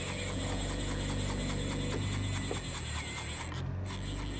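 Large single-action mooching reel ticking rapidly and evenly as its ratchet clicker turns while a hooked chinook salmon is played, over the steady low drone of the boat's motor.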